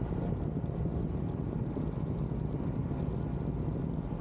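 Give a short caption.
Mini jet boat's supercharged engine running at speed, a steady engine drone over the rush of water and wind.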